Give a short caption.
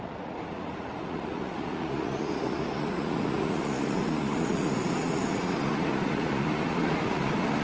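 Light-rail Stadtbahn train entering an underground station and braking.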